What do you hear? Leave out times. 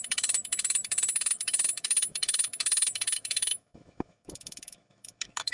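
Angle grinder grinding a stainless steel tube.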